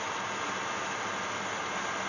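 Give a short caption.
Heavy engine running steadily, with a steady high whine over it.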